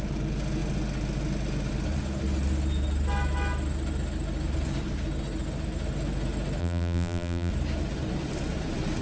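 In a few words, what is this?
bus engine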